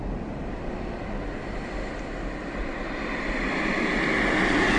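A rushing noise with no clear pitch that swells and brightens over the last few seconds, then cuts off suddenly at the end.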